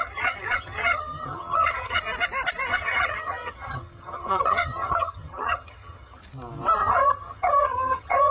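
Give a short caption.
Canada geese honking.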